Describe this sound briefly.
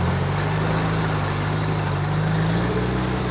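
UAZ Bukhanka van's engine running steadily at low revs.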